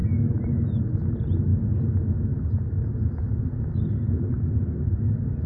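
Jet airliner passing high overhead: a steady low rumble from its engines, with a few faint high chirps over it.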